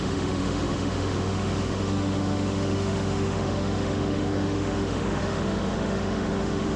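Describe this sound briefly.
Stand-on commercial lawn mower's engine running steadily at working speed, close up from the operator's platform, a constant low hum with a steady pitch.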